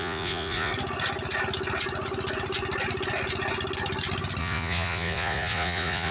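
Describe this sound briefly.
Stationary engine running steadily, driving a water pump through a flat belt and a geared iron wheel, with a rapid, even knocking beat and water gushing.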